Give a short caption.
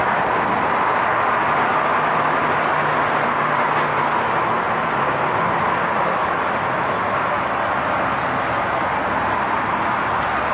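Steady road traffic noise, an even roar of passing vehicles, with a couple of brief faint ticks.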